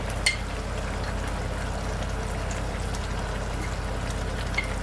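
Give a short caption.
Tomato sauce simmering and bubbling in a nonstick frying pan, a steady soft bubbling.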